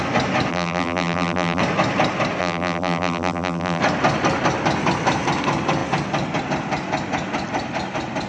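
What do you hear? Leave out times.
Yanmar TS230-R single-cylinder diesel engine running steadily with a regular knocking pulse.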